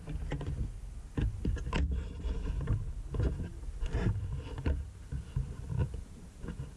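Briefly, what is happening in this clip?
Thunder rolling.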